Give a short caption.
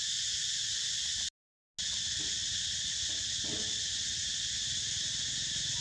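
Steady, loud insect chorus, a high buzzing drone with no pauses.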